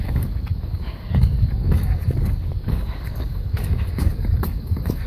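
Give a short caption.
Footsteps walking briskly across a steel footbridge deck, a steady run of short, irregular footfalls over a low rumble.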